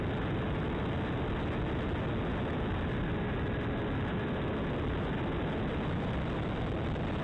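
Steady rush of wind and airflow over the microphone of a camera riding on a Hawk Sky electric RC plane in flight, with a faint steady whine from its motor under it.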